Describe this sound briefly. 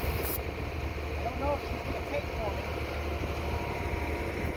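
Compressed air hissing from an air chuck as a deflated pneumatic wheel tire is inflated to seat its bead on the rim. The hiss cuts in and out several times over a steady low hum.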